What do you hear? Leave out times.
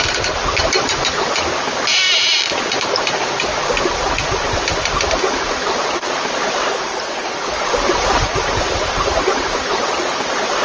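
Steady outdoor rushing noise.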